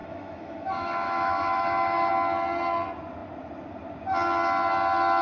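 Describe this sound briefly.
Sachkhand Express's electric locomotive sounding its multi-tone horn in five blasts, two long, two short and one long, as it runs through the station.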